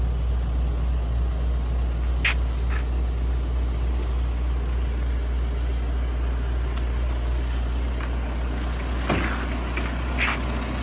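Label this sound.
excavator engine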